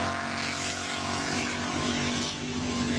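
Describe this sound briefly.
Mud megatruck's engine running hard at steady high revs as the truck plows through a mud bog.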